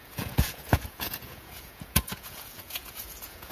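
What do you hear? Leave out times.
Small camp hatchet splitting a pine round on a chopping block.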